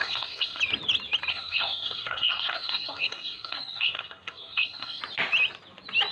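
Baby chicks peeping rapidly and continuously, several short high chirps a second, mixed with short taps as they peck at a plastic feeder trough.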